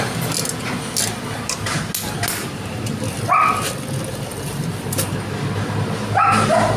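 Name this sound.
dog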